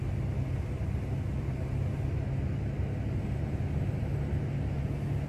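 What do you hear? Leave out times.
Piper PA-38-112 Tomahawk's four-cylinder Lycoming O-235 engine and propeller running steadily on approach to land, heard from inside the cockpit.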